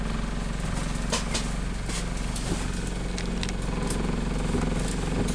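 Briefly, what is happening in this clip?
Double-decker bus engine idling steadily while the bus stands, heard from inside on the upper deck, with occasional clicks and rattles.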